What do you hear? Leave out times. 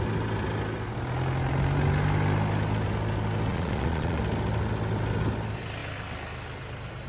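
A few clicks and knocks from the tractor's metal fuel cap and tank.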